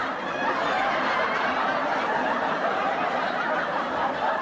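Audience laughter: a crowd laughing steadily, a laugh track following a joke's punchline.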